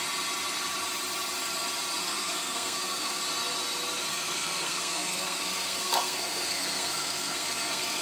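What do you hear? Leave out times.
Metal lathe running steadily while a ball stud spinning in its chuck is polished by hand, a steady machine hum with many fixed tones.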